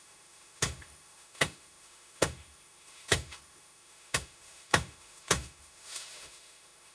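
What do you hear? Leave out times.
Repeated chopping.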